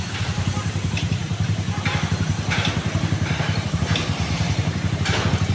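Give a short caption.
Busy street traffic: motorcycles, cars and trucks driving past with their engines running, a steady rumble with scattered clicks and knocks.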